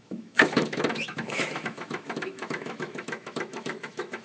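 Cats' paws and claws tapping and scraping rapidly on a glass door pane, several taps a second, starting about half a second in.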